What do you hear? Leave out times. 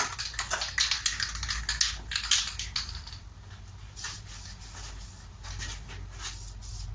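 Aerosol can of engine high-heat ceramic paint being shaken.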